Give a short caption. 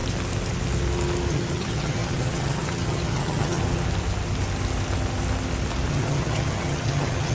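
Heavy rain pouring onto stone paving, a steady hiss of water.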